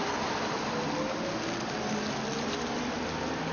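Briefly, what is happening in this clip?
Engines of vintage buses running among street traffic, growing louder as vehicles pass close.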